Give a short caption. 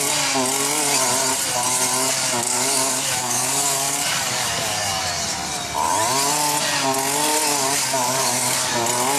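Petrol string trimmer (brush cutter) running at high revs while cutting roadside grass and weeds.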